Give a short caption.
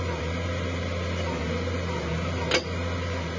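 A heavy machine's engine running at a steady idle, a low even drone.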